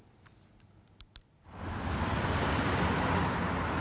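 A quiet stretch with a few faint clicks, then a loud, steady rumbling noise sets in just under two seconds in: outdoor ambient sound from earthquake-rubble footage, machinery or traffic-like.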